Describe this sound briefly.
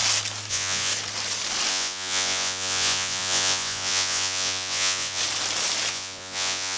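Footsteps crunching and rustling through deep dry fallen leaves, one step after another, over a steady low hum.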